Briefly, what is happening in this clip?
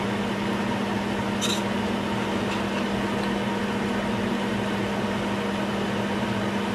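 Steady electrical hum with fan-like hiss from workbench equipment, with a few faint light clicks of a soldering iron and tweezers touching a circuit board.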